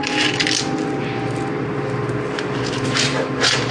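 Light rustling and clicks of a clear plastic cup of candy pieces being handled and set aside, in two short bouts: just after the start and again about three and a half seconds in, over a faint steady hum.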